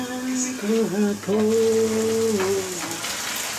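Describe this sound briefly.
Tomato and onion sauce sizzling in oil in a frying pan as it is stirred with a plastic spatula.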